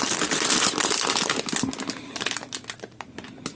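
Clear plastic parts bag crinkling as it is handled, dense for about two seconds, then thinning out to scattered sharp crackles.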